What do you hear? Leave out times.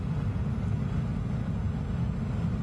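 Steady cabin noise of a Boeing 737-800 on its landing approach: a deep, even rumble of its CFM56-7B engines and rushing airflow, heard from inside the cabin beside the wing.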